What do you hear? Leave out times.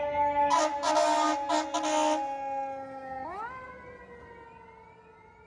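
Emergency vehicle sirens going past in turn: an ambulance siren wailing up and down.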